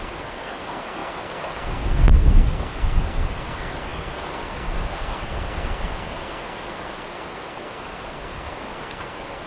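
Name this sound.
wind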